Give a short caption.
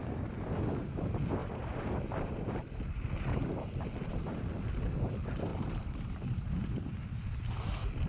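Mountain bike riding fast over a rough dirt trail: wind buffeting the bike-mounted camera's microphone over a steady rumble of knobby tyres on dirt and stones, with frequent rattles and knocks as the bike bounces over bumps.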